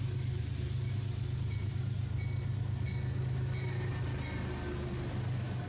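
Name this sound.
passenger train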